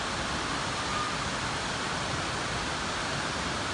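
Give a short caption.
Waterfall pouring down a rocky gorge: a steady, even rush of falling water.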